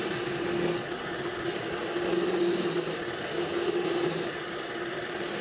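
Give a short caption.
Homemade electric coconut grater running: its motor-driven grating head spins with a steady hum while coconut meat is pressed against it and shredded, adding a dense rasping that swells and eases as the pressure changes.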